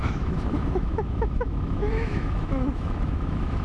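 Royal Enfield motorcycle cruising at highway speed: a steady, loud rush of wind and engine noise with no change in speed.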